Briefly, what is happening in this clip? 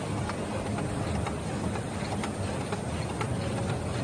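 A MYCUT FS350 automatic sheet-feeding label cutter running at high speed, its servo-driven cutting head moving and sheets feeding through.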